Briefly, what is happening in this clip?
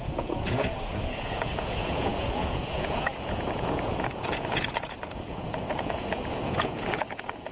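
Wind buffeting the microphone of a camera on a sailboat under way, with choppy water rushing along the hull. The noise is a loud, uneven rumble that rises and falls with the gusts.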